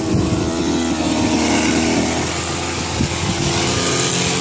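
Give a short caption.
Petrol hedge trimmer engine running at high speed while cutting.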